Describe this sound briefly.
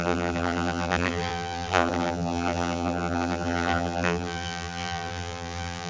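Band sawmill running with a steady mechanical hum and whine whose pitch shifts a few times. Sharp knocks and clatter of heavy wood come through now and then.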